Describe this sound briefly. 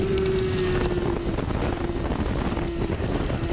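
Honda CBR600F inline-four engine heard from on board at track speed.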